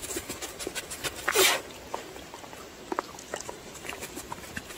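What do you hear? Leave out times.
A dog gnawing on a piece of pine wood: faint, irregular crunching and clicking, with a few louder sharp cracks spread through.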